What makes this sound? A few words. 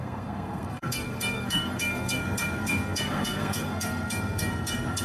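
crossing bell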